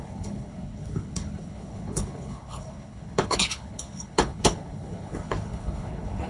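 Allen hex driver scratching and clicking at a small servo horn screw on an RC truck: scattered light scrapes and sharp ticks, with a short cluster of louder clicks about halfway through.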